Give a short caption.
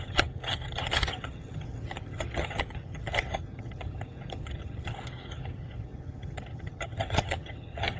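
Plastic 4x4 Rubik's cube (Rubik's Revenge) being turned by hand, its layers clicking and clacking in irregular clusters of quick turns.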